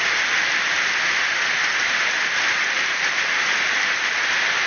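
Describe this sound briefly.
Heavy rain falling steadily onto the surface of a lake, an even hiss of drops hitting the water.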